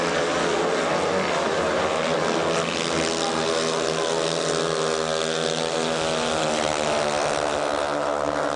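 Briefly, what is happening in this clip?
Several 500 cc single-cylinder speedway bike engines running hard together in a race, their pitch rising and falling as the riders throttle through the bends and along the straights.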